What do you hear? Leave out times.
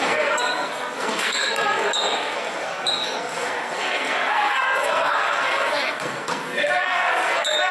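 Basketball bouncing on a hardwood gym floor during play, with indistinct voices of players and spectators calling out, echoing in the large hall.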